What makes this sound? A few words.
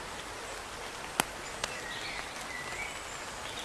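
river ambience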